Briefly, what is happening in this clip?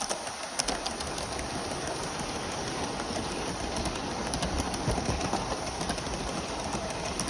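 Gauge 1 Aster BR 9F live-steam model train running, heard from a wagon close behind the tender: a steady rattle of small wheels on the track, with many small clicks.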